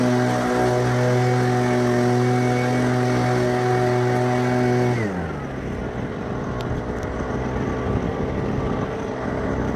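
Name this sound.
leaf blower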